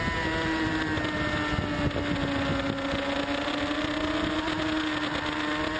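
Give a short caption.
Race motorcycle engine held at high revs under load, heard from a camera behind the windscreen, with wind rushing past.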